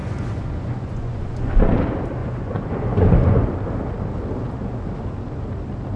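Thunder: two loud claps about a second and a half apart, the second rumbling away over the next couple of seconds, over a steady background noise.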